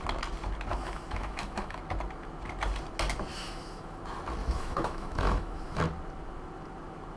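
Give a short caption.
Typing on a computer keyboard.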